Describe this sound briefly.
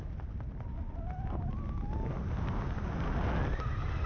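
Wind buffeting the microphone of a camera under a tandem parachute canopy, a low rumble that grows steadily louder.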